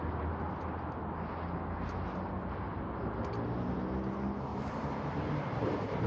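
Light-rail train running, heard from inside the car: a steady low rumble and rushing wheel-and-rail noise. A pitched motor tone comes in over the rumble during the second half.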